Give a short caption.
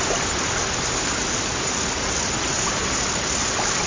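Steady, high-pitched chorus of insects such as crickets, unbroken throughout, over a soft even background haze.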